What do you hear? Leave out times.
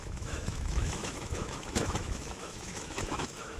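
Mountain bike descending a muddy, rooty trail, heard from a camera mounted on the bike: continuous tyre and bike noise with frequent knocks and rattles over the rough ground, and wind rumbling on the microphone.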